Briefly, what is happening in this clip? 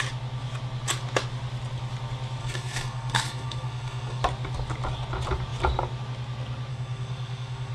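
Steady low hum throughout.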